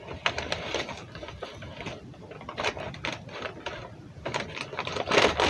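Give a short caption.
A paper bag being handled and crinkled: irregular rustles and taps.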